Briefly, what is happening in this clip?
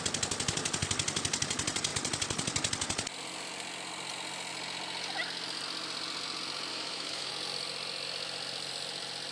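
Small stationary diesel engine driving a tubewell pump.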